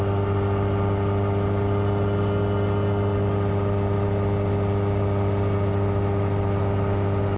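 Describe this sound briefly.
Microlight aircraft engine and propeller droning steadily in cruise, heard from inside the cockpit.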